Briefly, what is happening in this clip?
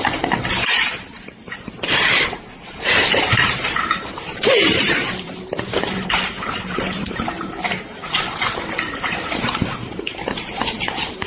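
Dog eating from a plate.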